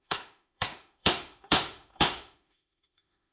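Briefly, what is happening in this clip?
Hammer striking a steel pin set in a cast-iron vise jaw, metal on metal.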